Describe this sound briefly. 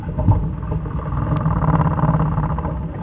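Strong wind buffeting the microphone of a camera on a Laser dinghy sailing in gusty, choppy water.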